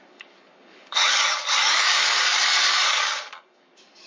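Milwaukee M12 Fuel Hatchet 6-inch cordless pruning saw running unloaded, its chain spinning free on a dry bar without cutting. About a second in it winds up, dips for a moment, runs for about two seconds, then winds down.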